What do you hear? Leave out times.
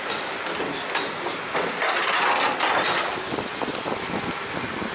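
A car driving off a ferry and along a pier, heard from inside the car: steady engine, tyre and wind noise.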